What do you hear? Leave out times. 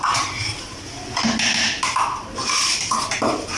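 A spoon scraping plain yogurt out of a plastic cup into a blender jug: a string of light scrapes and knocks at uneven intervals.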